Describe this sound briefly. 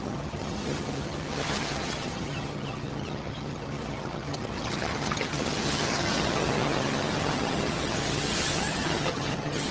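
Ocean surf: waves breaking and washing, swelling and easing.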